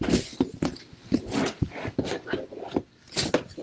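Tesmanian cargo-area floor mat being worked into a car's trunk by hand: irregular scuffs, flaps and knocks as the stiff mat slides and is pressed down onto the trunk floor.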